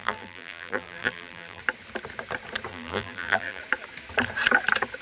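Small-sided football game on an artificial-turf pitch: irregular sharp knocks of the ball being kicked and players' feet, getting busier in the second half.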